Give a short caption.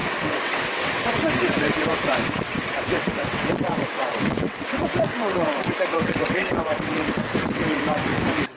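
Steady rushing noise of riding a bicycle along a paved road.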